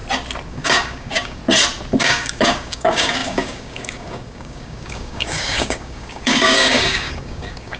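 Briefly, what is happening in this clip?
Close-up chewing of a mouthful of chili rice, mixed with a serving spoon scraping and clicking on a sheet pan as the last scraps are gathered, in scattered short clicks and scrapes.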